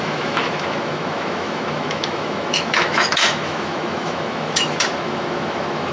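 Light metallic clinks and taps of metal parts being handled on a lathe's cross slide: a quick cluster of about four about three seconds in, then two more about five seconds in, over a steady background hum.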